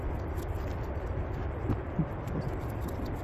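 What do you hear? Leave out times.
Rustling and scattered small clicks and soft knocks of camping gear being rummaged through and handled, over a steady background hiss.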